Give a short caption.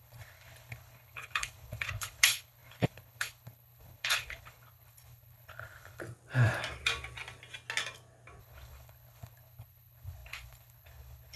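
Hard plastic model-car chassis parts being handled and turned over: scattered clicks and clacks.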